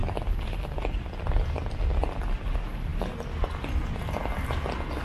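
Light rain tapping irregularly on an umbrella overhead, mixed with footsteps on wet pavement, over a steady low rumble.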